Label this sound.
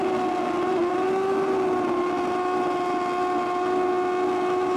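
motorcycle engine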